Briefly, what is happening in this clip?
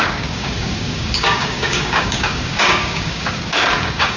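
Irregular metallic clinks and clanks of a spanner working bolts on a mini tiller's gearbox housing.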